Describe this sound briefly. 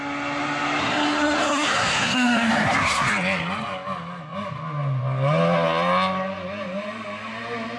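Rally cars passing one after another at speed, engines revving hard, their pitch climbing and dropping through gear changes, with a few sharp cracks between the passes.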